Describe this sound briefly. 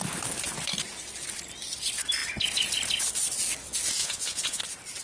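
Gloved hands scraping and rummaging through loose soil and handling rusty metal scrap, with dense rustling and scraping throughout. A songbird sings in the background.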